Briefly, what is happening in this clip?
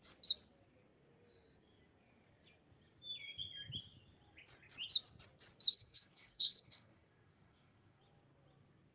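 Cinereous tit singing.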